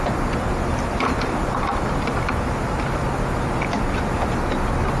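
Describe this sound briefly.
Crows pecking and stepping on a wooden deck and a plastic water bowl.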